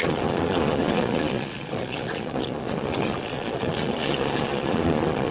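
Wind buffeting the microphone over the wash of sea water, a steady low rumbling noise, with one sharp click about a quarter second in.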